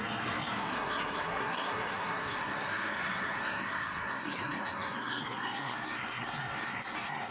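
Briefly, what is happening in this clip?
Small birds chirping and twittering, with many short calls throughout, over a steady outdoor background hiss and hum.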